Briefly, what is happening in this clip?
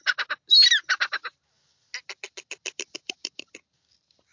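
Grey francolin (teetar) calling.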